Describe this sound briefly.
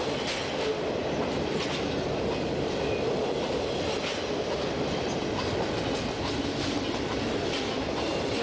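Double-stack intermodal freight train rolling past close by: a steady loud rumble and rattle of steel wheels on the rails.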